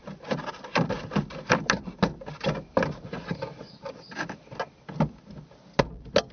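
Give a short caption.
Plastic overhead console of a 2011 Nissan Leaf being handled and pushed back into the headliner: irregular clicks, knocks and rattles of plastic trim.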